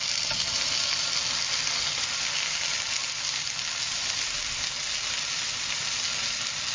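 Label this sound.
sizzling meat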